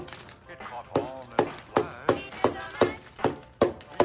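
A small wooden mallet knocking repeatedly on the hard chocolate shell of a giant smash cupcake, about two to three sharp knocks a second. The shell holds and does not break. A man's voice sounds between the knocks.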